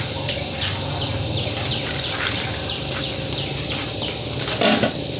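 Steady high-pitched insect chirring, with a few faint short chirps and one short sharp sound about four and a half seconds in.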